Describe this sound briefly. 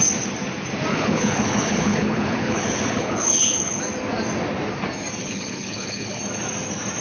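A diesel-hauled passenger train rolls slowly into a platform at close range: a loud steady rumble of the locomotive and coaches, wheel clatter, and repeated short high wheel and brake squeals.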